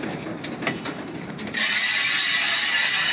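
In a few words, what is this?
train wheels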